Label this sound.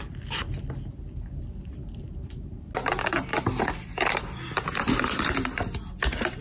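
packaging lid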